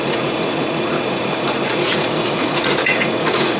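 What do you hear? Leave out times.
A few faint clicks and crunches as a cookie is bitten and chewed and a metal spoon works in a clay mug of atole, over a steady low hum.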